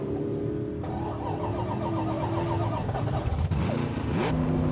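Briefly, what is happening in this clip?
A B-Mod dirt track race car's V8 engine at racing speed, heard from inside the cockpit. Its pitch repeatedly climbs and dips as the throttle goes on and off.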